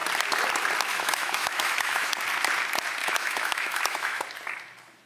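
Crowd applauding, dying away about four and a half seconds in.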